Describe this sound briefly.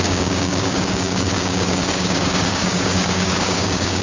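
Ultrasonic bath running with a glass bottle of powder slurry in its water: a steady hum of evenly spaced low tones under a hiss, with a thin high-pitched whine on top.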